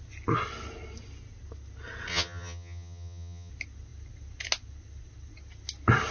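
Scissors snipping through cardstock: about four short, sharp cuts spaced a second or two apart, with soft paper handling between them.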